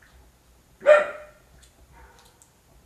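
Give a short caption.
A dog barking, answering another dog far off.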